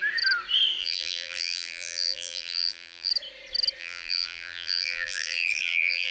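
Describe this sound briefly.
Crickets chirping in a steady, even rhythm, with a low call repeating at a regular pace beneath them and birds singing over the top.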